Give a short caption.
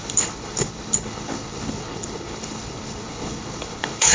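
Metal kitchen utensils clinking and scraping against a pot and a foil baking pan as a thick topping is ladled and spread.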